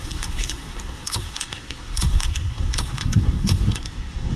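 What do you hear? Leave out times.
Hand staple gun firing staples through plastic film into a wooden frame: a run of sharp snaps, irregularly spaced, about fifteen in all, with low wind rumble on the microphone beneath.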